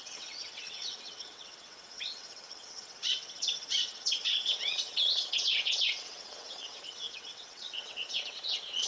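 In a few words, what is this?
birds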